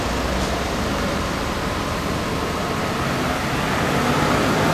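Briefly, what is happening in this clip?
Road traffic going by: a steady rumble of engines and tyres that swells and fades as several vehicles pass one after another.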